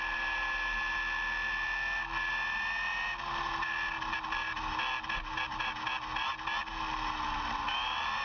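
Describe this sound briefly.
ARRMA Typhon 6S RC buggy's brushless electric motor and drivetrain whining at speed, heard from on board with tyre and road noise.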